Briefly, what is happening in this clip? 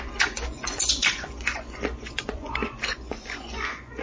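Close-up mouth sounds of someone chewing springy stir-fried bigfin reef squid: irregular wet clicks and smacks.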